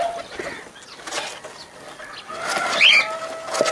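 A released pigeon's wings flapping as it takes off, followed by short chirping calls and clucks from birds in the aviary, with a few clicks and knocks near the end as a wooden nest box is handled.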